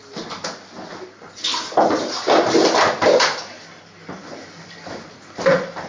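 Water splashing at a kitchen sink in several short bursts, then a single knock near the end as a plastic bottle is set down on a table.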